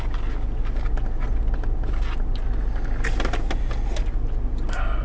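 Steady low hum inside a car cabin, with scattered soft clicks and rustles of eating, sipping and handling paper food packaging close to the microphone.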